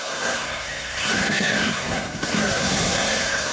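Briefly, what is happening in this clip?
Electric power tool running with a whine that rises and falls in pitch several times as it speeds up and slows down.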